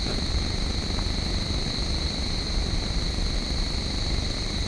大流溪, 牡丹鄉台26線, Mudan Township - In the woods
In the woods, Cell phone interference signal, Sound of the waves, traffic sound, The sound of cicadas